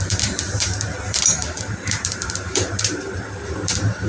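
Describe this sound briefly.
Ghee melting in a hot aluminium kadai, giving faint, irregular crackles and ticks over a low steady hum.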